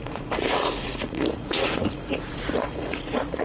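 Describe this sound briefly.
Close-miked crunching bites and chewing of sauce-glazed Korean fried chicken (yangnyeom chicken).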